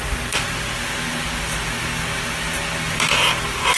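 A few light clicks and taps over a faint steady hum, the loudest just before the end, from a pen knocking against the desk and pen case as a hand picks it up.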